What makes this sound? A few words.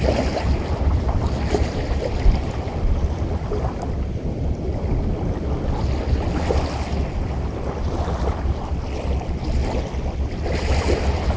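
waves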